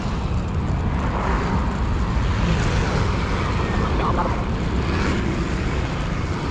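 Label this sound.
ferry engine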